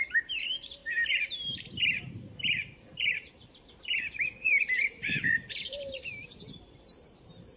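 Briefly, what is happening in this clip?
Several songbirds singing together, short chirping phrases and fast trills overlapping.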